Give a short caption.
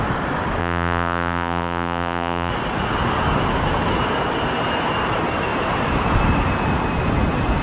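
Airbus A380 jet engines.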